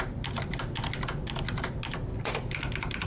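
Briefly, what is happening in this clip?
Typing on a computer keyboard.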